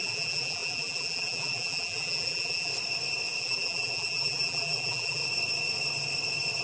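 Steady insect chorus: a continuous shrill drone held at several high pitches without a break.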